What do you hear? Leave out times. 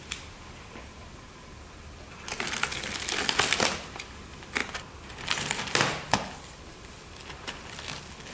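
Plastic cling film crinkling and tearing in irregular bursts as it is cut with scissors and pulled off takeout food bowls.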